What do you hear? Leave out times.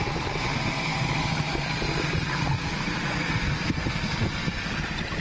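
Underwater sound picked up by a submerged camera.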